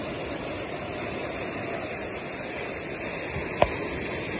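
Ocean surf washing in on a rocky cobble shore, a steady rush, with one sharp click a little under four seconds in.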